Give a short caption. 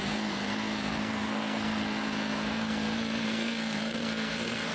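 Duramax V8 turbodiesel pickup at full throttle under heavy load, dragging a pulling sled. It gives a loud, steady drone that holds nearly one pitch.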